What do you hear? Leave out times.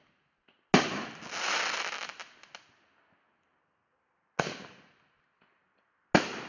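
5-inch artillery shell fireworks going off.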